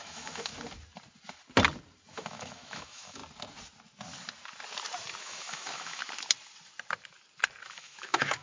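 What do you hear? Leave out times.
Irregular clicks, knocks and rustling over a steady hiss: gear and clothing being handled inside a small van.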